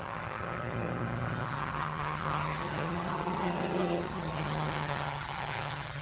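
Ford Focus RS test prototype's engine running hard under acceleration as the car passes, its note holding and climbing slowly. The sound changes abruptly a couple of times, about four seconds in and again near the end.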